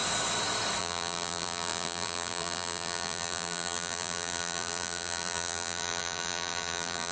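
Colchester Student lathe with its 3 hp motor running under load at 850 rpm. A carbide TCMT insert takes a 2.5 mm cut off the diameter of hardened 17-4 PH stainless steel bar at 0.2 mm per rev: a steady machine noise with a high whine.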